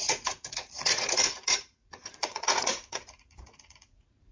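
Hard plastic clicking and rattling as a toy motorcycle is pushed into the 1998 Hess toy RV and the van's fold-down ramp door is snapped shut. A quick run of clicks and knocks fills the first three seconds or so, then it goes quiet near the end.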